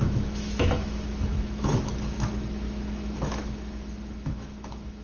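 Scattered light knocks and clicks of containers being handled and set into a wooden kitchen cabinet, about six over several seconds, over a steady low hum.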